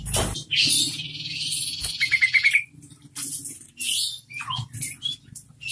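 Yellow-vented bulbul (trucukan) calling: a dense chattering phrase that ends in a quick run of about six loud notes, then short scattered chirps. A sharp knock comes just before the call.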